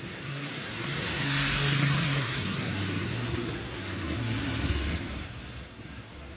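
Passing motor traffic: engine and road noise that swells to a peak about two seconds in, again about five seconds in, then fades away.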